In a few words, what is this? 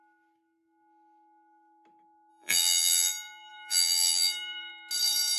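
fire alarm bell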